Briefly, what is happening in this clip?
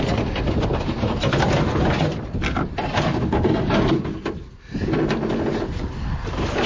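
Scrap metal being wrestled off a pickup's load: a sheet-steel car panel and tangled wire frames scraping, clanking and knocking against each other and the truck, in a steady run of irregular knocks and scrapes.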